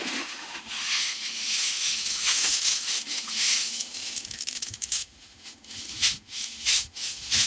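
Water splashing and sloshing, with a run of short, sharp splashes in the second half.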